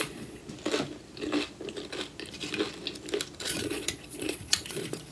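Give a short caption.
Close-up chewing and crunching of loaded nachos made with Doritos Spicy Nacho tortilla chips: a steady run of short, crisp crunches and mouth sounds.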